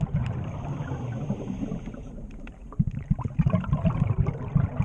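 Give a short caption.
Scuba diver's exhaled air bubbling out of the regulator, heard underwater, in long crackling bursts broken by short lulls between breaths.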